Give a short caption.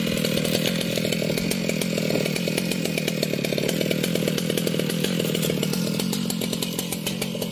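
Large Stihl chainsaw bucking a trembesi log, its engine held high under load with the pitch wavering and dipping briefly as the chain bites.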